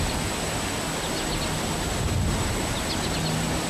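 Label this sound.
bird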